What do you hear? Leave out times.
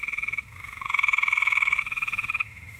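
A chorus of frogs calling.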